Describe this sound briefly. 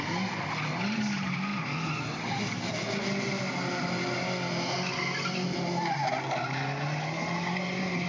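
Drift cars, a Ford Mustang and a Nissan 240SX, sliding sideways with their tyres squealing.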